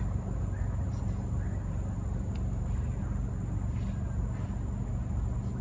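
Continuous high-pitched insect drone, one steady unbroken tone, over a low steady rumble.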